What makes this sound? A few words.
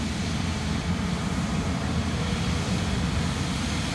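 jet engine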